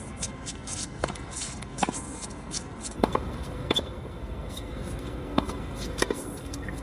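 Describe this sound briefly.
Tennis balls struck with racquets and bouncing on a hard court during a practice rally.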